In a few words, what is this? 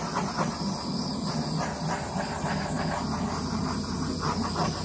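blower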